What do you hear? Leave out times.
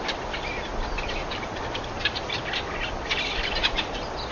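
Many small birds chirping and calling at once in quick, short notes, from a mixed flock of sparrows and blackbirds feeding on the ground.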